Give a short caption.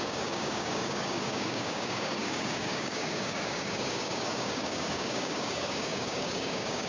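Düden Waterfall's water pouring and splashing into the river pool, a loud steady rush heard close up from the cave behind the falling water.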